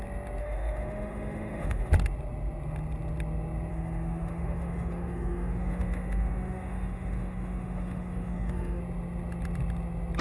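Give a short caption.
2012 Renault Mégane TCe 130's 1.4-litre turbocharged inline-four, heard from inside the cabin, accelerating hard from a standstill through the gears of its six-speed manual.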